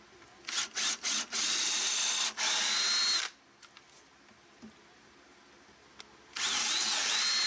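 Cordless drill boring through poplar scrap-wood framing. A few short trigger blips lead into a run of about two seconds, then a second run of about a second and a half near the end.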